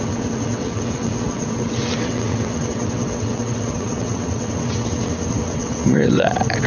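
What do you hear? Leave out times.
Steady, high-pitched chorus of insects with a fine, rapid pulse, over a faint low steady hum.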